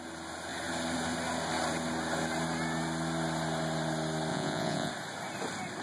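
Jeep Wrangler engine pulling steadily under load as it drives through a muddy pond, with water splashing and spraying around the wheels. The engine note drops away about five seconds in while the splashing goes on.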